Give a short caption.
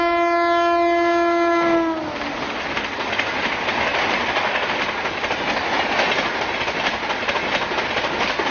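An Indian Railways electric locomotive sounds one long horn blast on its approach.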